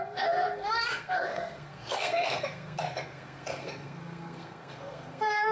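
Toddler crying: short sobs, then a few harsh coughs and a brief lull, and about five and a half seconds in a long wail starts, slowly falling in pitch.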